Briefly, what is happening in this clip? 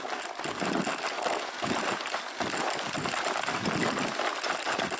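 Bicycle rolling over a rough dirt track: tyre crunch with a constant clatter of small knocks and rattles as the bike and its camera boom bounce over the bumps.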